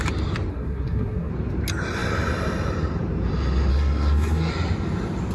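Light handling clicks and rustles from a chainsaw file set in its plastic package being turned in the hand, over a steady low background hum.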